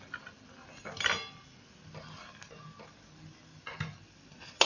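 Steel spoon scraping and knocking against a frying pan as fried aloo tikkis are lifted out, a few separate scrapes and clinks, the sharpest one near the end.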